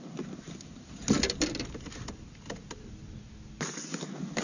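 Knocks and clatter of fishing gear being handled and moved about on the deck of a small boat, in two clusters near the middle and near the end, over low wind rumble on the microphone.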